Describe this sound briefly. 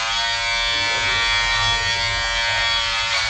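Electric hair clippers running steadily through a child's haircut, one even electric hum with an unchanging pitch.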